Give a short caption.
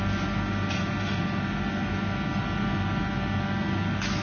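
Commercial kitchen ventilation running: a steady drone of extractor and air-handling fans with a low hum and several faint steady whines.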